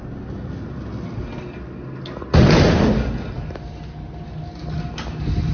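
Power-operated bi-parting freight elevator doors opening with a steady mechanical hum, and a loud metal bang a little over two seconds in that dies away over about a second.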